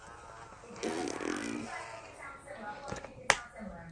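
A faint voice murmuring about a second in, then a single sharp click about three and a half seconds in, amid small handling sounds.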